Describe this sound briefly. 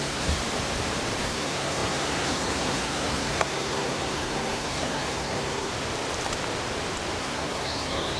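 Steady hiss of woodland outdoor ambience.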